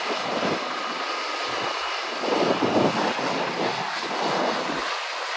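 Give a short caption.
John Deere combine harvester running while harvesting: a steady machine rush of engine and threshing.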